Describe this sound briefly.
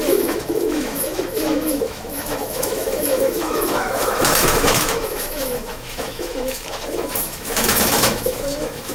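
Domestic pigeons in a loft cooing continuously, many low coos overlapping.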